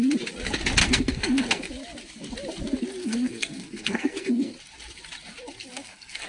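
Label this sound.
pigeon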